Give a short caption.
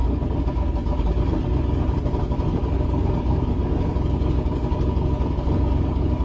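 Turbocharged LM7 5.3 L V8 in a Chevy S-10.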